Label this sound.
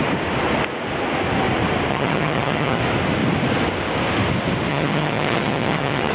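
wind noise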